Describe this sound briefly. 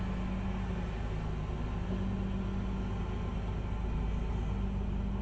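Komatsu PC2000 hydraulic excavator's diesel engine running steadily under load through its dig-and-swing cycle, a heavy low rumble whose engine note steps up and down in pitch as the hydraulics work.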